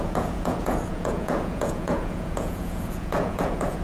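Pen tapping and scraping on an interactive whiteboard screen while words are written by hand: a quick, irregular run of light taps, about three or four a second.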